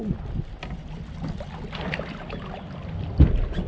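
Water sloshing and small knocks around a fishing kayak, with one sharp knock against the boat about three and a half seconds in.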